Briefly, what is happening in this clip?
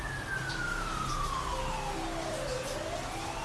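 A siren wailing.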